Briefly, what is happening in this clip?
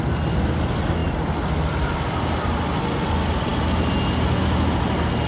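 Diesel engine of a Caterpillar 349E-based long-reach excavator running steadily under load while its hydraulics work the long boom, with a constant low hum.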